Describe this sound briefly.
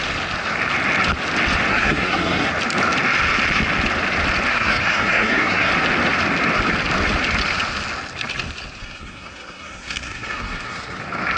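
Wind rushing over the camera microphone, with dirt crunching under the tyres and the bike rattling over bumps, on a downhill mountain bike descending a dirt trail.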